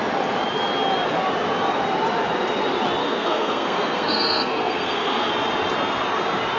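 Stadium football crowd noise, a steady mass of voices with scattered whistles, while a penalty is about to be taken. A short shrill referee's whistle sounds about four and a half seconds in, and the dull thud of the kick comes near the end.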